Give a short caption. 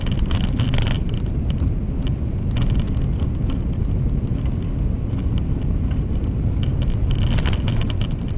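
Bicycle riding over a rough, rutted dirt road, picked up by a bike-mounted action camera: a steady low rumble with frequent irregular rattling clicks as the bike jolts over bumps.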